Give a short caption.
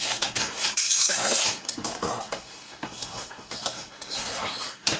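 A Belgian Malinois puppy at rough play on a wooden floor.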